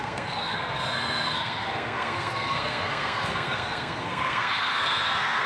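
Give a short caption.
Indoor volleyball match: a steady murmur of crowd and player voices, with the thuds of the ball being hit and short, high squeaks of athletic shoes on the court floor recurring throughout.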